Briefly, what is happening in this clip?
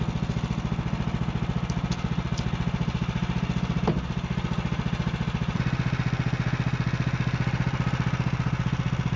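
Small gasoline engine of a portable bandsaw sawmill (Woodland Mills HM130max) idling steadily.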